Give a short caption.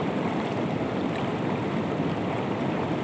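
River water rushing over rocks in a shallow rapid: a steady, loud hiss.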